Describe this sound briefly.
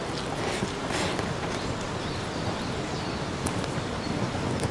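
Steady hiss of rain with sharp crackles from a wood fire in a fire basket.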